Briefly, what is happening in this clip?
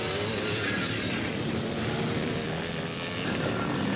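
Several vintage motocross bikes racing, their engines revving up and down as they accelerate out of corners and pass one another, with two or more engines often heard at once.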